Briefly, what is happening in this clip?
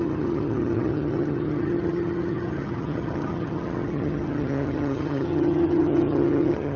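Small Benelli motorcycle engine pulling uphill under throttle.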